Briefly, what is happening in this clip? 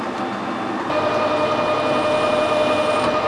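Metal lathe running with its chuck spinning, while a compressed-air nozzle hisses at the bore in two bursts that start and stop sharply.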